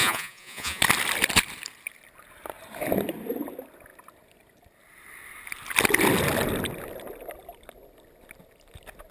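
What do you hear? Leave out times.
Breaking surf washing over and around an underwater camera.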